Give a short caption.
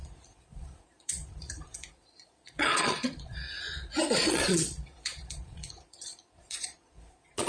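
Close-miked chewing and lip smacking.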